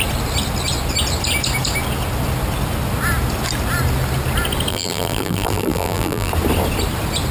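Birds calling around the water: short high chirps, a couple of brief calls, then a quick trill. About two-thirds of the way through come a few knocks and clicks from the fishing reel and rod being handled, the loudest sound in this stretch.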